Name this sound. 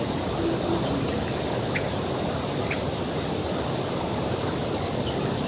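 ambient noise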